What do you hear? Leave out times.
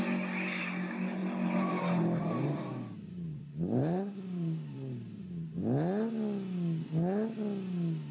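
A turbocharged Subaru Legacy 2.5GT engine held at high revs.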